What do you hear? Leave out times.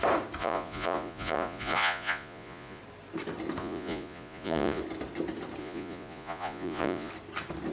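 Kitchen knife chopping peeled carrots on a wooden cutting board.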